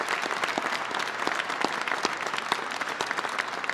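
Crowd applauding: dense, many-handed clapping that begins to taper off near the end.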